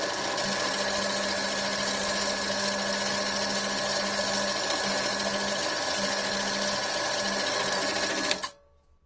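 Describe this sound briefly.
Bench drill press running steadily while a countersink bit cuts into a brass guard block.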